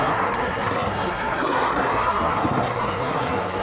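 A tennis ball struck hard by a racket once, about a third of the way in, then a softer knock, likely the ball bouncing, about a second later, over steady background noise.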